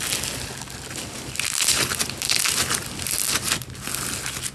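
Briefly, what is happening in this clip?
A few sharp clicks and taps.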